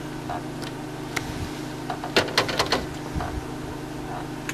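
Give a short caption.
A vehicle engine idling steadily with a low hum.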